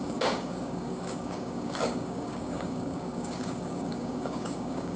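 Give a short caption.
A person chewing a honey-butter biscuit close to the microphone: scattered short mouth clicks and smacks over a faint steady hum.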